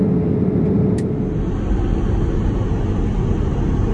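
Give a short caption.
Steady jet airliner cabin noise aboard a Boeing 787-8: engine and airflow rush with a faint steady tone.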